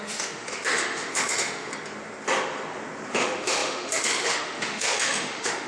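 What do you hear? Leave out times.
Sharp knocks and clatters on the steel parts of a horizontal flow-wrap packing machine's infeed conveyor as it is worked on by hand.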